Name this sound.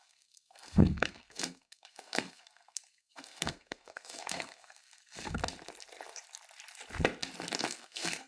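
slime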